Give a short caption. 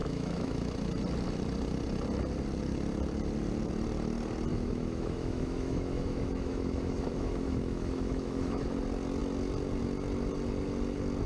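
Racing kart engine heard onboard at race speed.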